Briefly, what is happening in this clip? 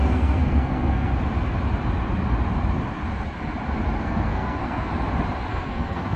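Road traffic at a roundabout: a steady wash of engine and tyre noise from cars and a flatbed lorry moving through.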